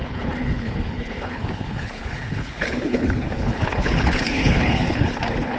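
Mountain bike riding a bumpy dirt singletrack: wind buffeting the microphone over the rumble and rattle of the tyres and bike on rough ground, with scattered clicks.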